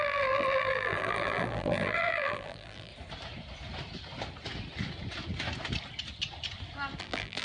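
A Thoroughbred filly whinnying loudly for about two and a half seconds, the call wavering and dropping in pitch, followed by the quieter thud of her hoofbeats on the sand as she moves around the pen.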